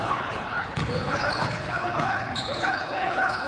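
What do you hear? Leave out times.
Basketball game in a sports hall: the ball bouncing and dribbling on the wooden court amid players' and spectators' shouts and calls, all echoing in the large hall.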